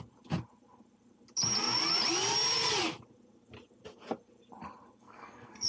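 DeWalt cordless drill-driver running a screw into a wooden spacer. Its motor runs in two bursts, each rising in pitch and then dropping away as the trigger is let off: the first about one and a half seconds in, lasting about a second and a half, the second starting near the end. Small handling clicks come in between.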